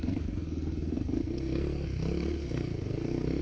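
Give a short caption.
Off-road trail motorcycle engines running loud and fairly steady under load, with a few sharp clicks and some clatter.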